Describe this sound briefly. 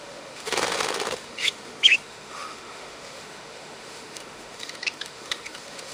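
Budgerigars giving a few short, high chirps.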